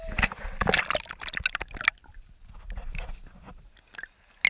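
River water splashing and sloshing around a kayak being paddled, with irregular knocks and clatter.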